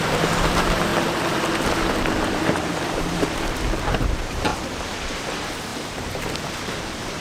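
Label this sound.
4WD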